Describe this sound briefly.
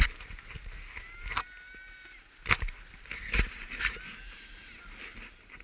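Handling noise from an action camera held close against a winter jacket: rubbing and several sharp knocks.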